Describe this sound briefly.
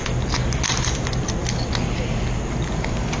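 Cheap residential doorknob being forced and turned under stress, its latch and metal parts clicking and rattling now and then.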